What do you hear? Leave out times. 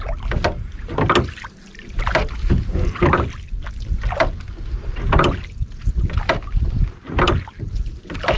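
Wooden fishing boat with a line being hauled in by hand over the side.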